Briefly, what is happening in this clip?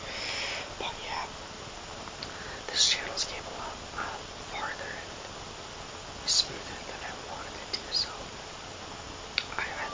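A person whispering, with a few sharper hissing sounds among the words.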